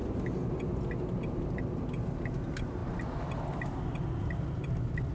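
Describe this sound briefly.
Steady road and engine rumble of a car heard from inside the cabin while driving. Over it.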